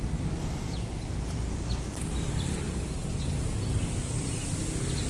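Outdoor background noise: a steady low rumble with a few faint high chirps and a single sharp click a little under halfway through.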